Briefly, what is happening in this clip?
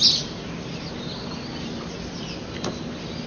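A bird chirping in repeated short runs of about five quick high notes, with pauses between runs, over a steady low background hum.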